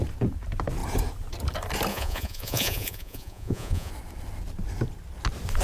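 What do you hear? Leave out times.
Fishing tackle being handled on a boat deck while a double rig is set up: scattered clicks, knocks and light metallic rattles at irregular times.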